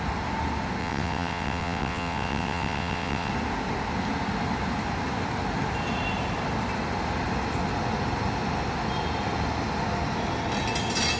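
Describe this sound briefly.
Indian Railways electric locomotive running slowly past, a steady hum and whir that grows slightly louder as it draws closer.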